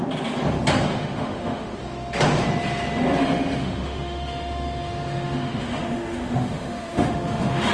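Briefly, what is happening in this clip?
An air-duct production machine running with a faint steady hum while thin sheet-metal panels are handled and fed through its rollers.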